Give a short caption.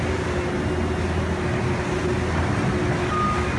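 Steady industrial hum of a paper baler's floor conveyor and a skid-steer loader's engine working the paper pile.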